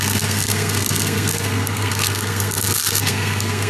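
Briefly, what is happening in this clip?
A steady low hum, with scattered crinkles of plastic film and soft squishing as raw beef burger patties are pressed with fingers and cut with a knife.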